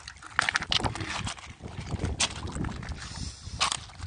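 Footsteps and handling on a bank of loose river pebbles: a few sharp stone clicks and knocks over a low rumble of wind on the microphone.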